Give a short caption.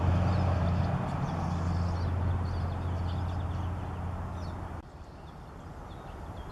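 Outdoor motor-traffic noise.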